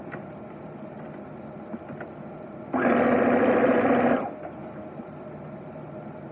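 Electric sewing machine stitching a seam through layered fabric. It starts sharply about three seconds in, runs steadily for about a second and a half, then stops. Before and after are only a few faint clicks over a low room hum.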